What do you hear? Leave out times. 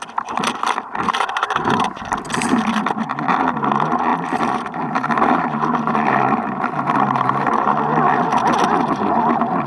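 Underwater action camera on a fishing line knocking and rattling in its housing as the jig is jerked, a dense stream of irregular clicks.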